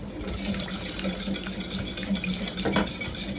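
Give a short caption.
A whisk stirring a flour-and-milk white sauce in a stainless steel saucepan, a steady stream of quick scraping strokes against the pot. The stirring keeps the sauce from going lumpy. A steady low hum runs underneath.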